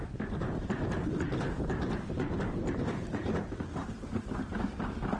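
Summer toboggan sled running fast down a stainless-steel trough track: a steady rumble with rapid rattling clicks from the sled on the metal.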